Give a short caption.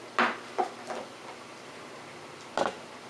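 A handful of sharp, irregular clicks and knocks of small hard objects in a quiet room.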